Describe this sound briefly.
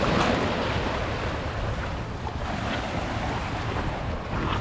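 Small waves washing onto a pebble beach, with wind buffeting the microphone.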